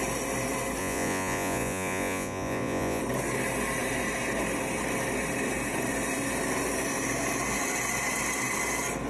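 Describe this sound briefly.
Belt grinder running while a pattern-welded steel knife blade is ground against the belt.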